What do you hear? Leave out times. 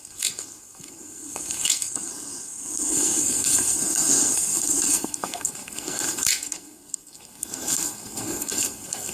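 Hoof shears snipping at a goat's cloven hoof during trimming: irregular sharp clicks and crackling cuts.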